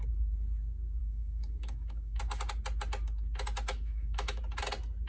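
Light, rapid plastic clicking and rattling from the Addi Express knitting machine's needles and needle ring as hands work the yarn onto it. The clicks come sparsely at first, then in quick dense runs from about two seconds in.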